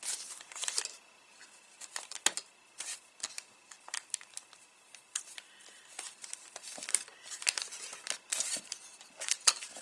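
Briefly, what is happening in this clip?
Crinkling and rustling of a small package's wrapping being handled and pulled open, with short tearing sounds, in irregular bursts with a few brief pauses.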